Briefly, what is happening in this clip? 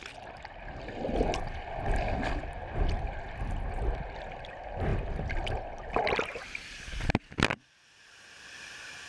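Water rushing and sloshing around the camera during a water-slide ride, with repeated knocks and bumps.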